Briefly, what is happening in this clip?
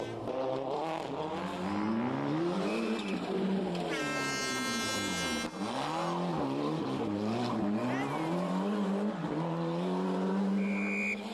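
Rally cars driven flat out one after another, their engines revving hard, the pitch climbing and dropping again and again through gearchanges and lifts.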